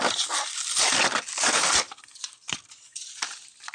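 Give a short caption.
A Littlest Pet Shop toy blister pack being opened by hand.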